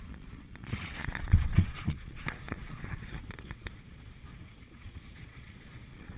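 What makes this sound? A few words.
skis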